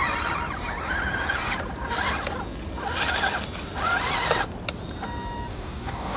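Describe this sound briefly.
Axial SCX10 RC crawler's electric motor and gearbox whining in a series of short throttle bursts, each rising and falling in pitch, as the truck pushes its plow through snow. A faint steady whine holds between the bursts.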